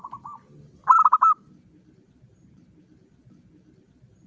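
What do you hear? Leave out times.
Zebra dove (perkutut) singing.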